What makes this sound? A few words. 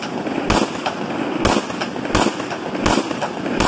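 gunfire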